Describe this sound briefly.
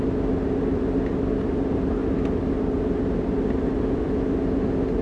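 Steady drone heard from inside a car idling in stopped traffic.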